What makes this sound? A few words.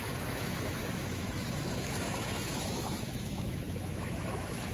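ocean waves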